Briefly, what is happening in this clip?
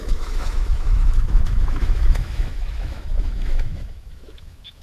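A duck giving a quick run of quacks.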